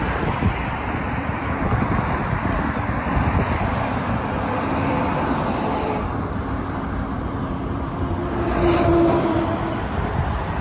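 Multi-lane highway traffic: a steady rush of cars passing below, with one louder vehicle passing a little over eight and a half seconds in.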